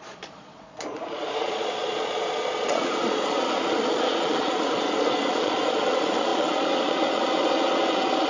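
A surface grinder is switched on after a few light clicks about half a second in: the spindle motor and grinding wheel run up to speed over a couple of seconds and settle into a steady whine.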